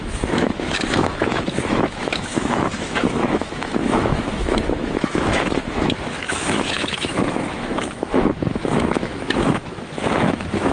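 Footsteps crunching through deep snow, a quick run of irregular crunches and scrapes, with the rustle of clothing and gear as he walks.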